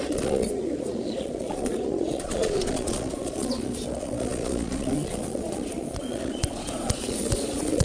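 Domestic pigeons cooing, many overlapping coos forming a continuous low murmur, with a few faint clicks in the second half.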